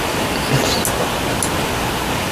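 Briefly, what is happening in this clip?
About six faint computer mouse clicks, spaced irregularly, over near silence.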